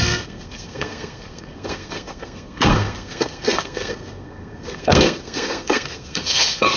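A car door shutting with a heavy thunk about two and a half seconds in, then a run of scattered footsteps and smaller knocks and scuffs.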